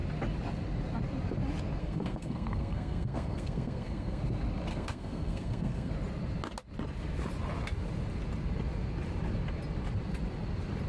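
Steady low rumble of an Airbus A320 cabin at the gate before engine start, with scattered clicks and knocks from the plastic seat-back tray table and seat pocket being handled. The sound briefly drops out about six seconds in.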